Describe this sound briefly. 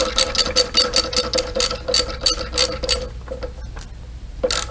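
Socket ratchet wrench clicking on a pressure washer pump head.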